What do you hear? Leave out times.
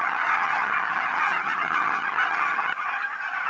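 A large flock of geese, snow geese among them, calling in flight: a dense, continuous honking chorus.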